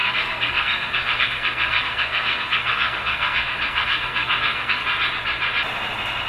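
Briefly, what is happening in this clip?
Steam locomotive chuffing steadily with a hiss of steam, as the MTH 999 O gauge model steam engine crosses the bridge.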